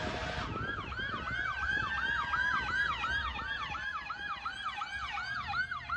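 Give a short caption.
Emergency vehicle sirens alternating between a slow rising and falling wail and a fast yelp.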